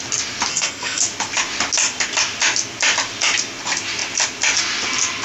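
Soft, oily dough being kneaded and pressed by hand in a steel plate: irregular wet clicks and squelches, a few a second.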